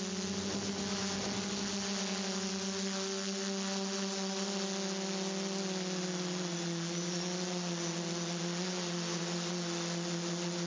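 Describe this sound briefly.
DJI F330 quadcopter's brushless motors and propellers humming steadily, heard from the camera carried on the craft.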